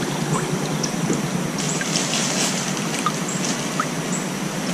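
Water trickling and lapping lightly around a kayak, with a slightly louder patch of splashing about two seconds in.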